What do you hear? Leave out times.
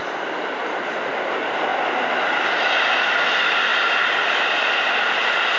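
Electric train running on a nearby track.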